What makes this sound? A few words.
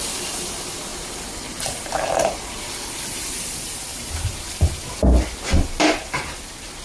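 fizzing water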